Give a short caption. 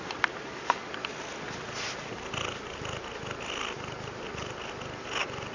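Bengal cat purring close up, a steady low rumble.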